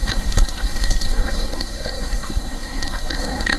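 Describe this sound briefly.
Scattered light clicks and taps of fishing tackle being handled in a small aluminum boat while a caught pickerel is unhooked, over a low steady rumble.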